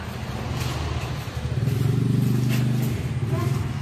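Car engine running at a steady idle, its hum growing louder for about a second near the middle.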